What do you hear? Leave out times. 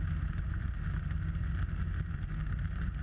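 Piper Super Cub's engine and propeller running steadily in flight, heard from a camera on the rudder with airflow rushing over the microphone.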